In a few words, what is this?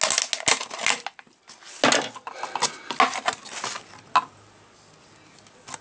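plastic bottle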